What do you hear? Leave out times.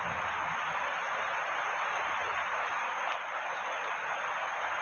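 Heavy rain falling, a steady even hiss that does not let up.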